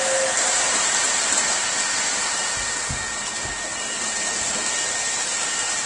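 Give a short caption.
Lionel O gauge Polar Express model train running around its track: a steady hissing whir of motor, wheels and rails, swelling and fading as the train circles the oval.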